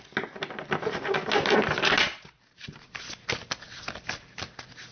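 Tarot cards being shuffled by hand: a rapid run of light card clicks, louder over the first two seconds, then a brief pause and softer shuffling.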